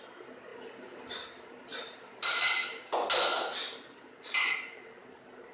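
A pair of 12 kg kettlebells knocking together with a short metallic ring during a double-kettlebell long cycle, the loudest clanks about two, three and four seconds in, with lighter clinks before them.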